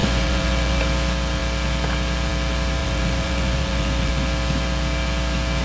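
Steady low electrical mains hum with fainter higher overtones held at a constant level.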